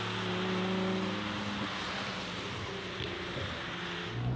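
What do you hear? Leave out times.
Nissan GT-R's twin-turbo V6 through an Armytrix exhaust, revved up and down again and again.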